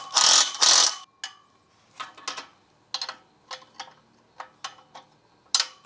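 Cordless impact wrench tightening the nuts and bolts of a steel rack, running in bursts: three long bursts at the start, a run of short trigger taps through the middle, then two more long bursts near the end.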